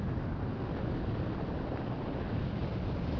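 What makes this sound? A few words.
wind noise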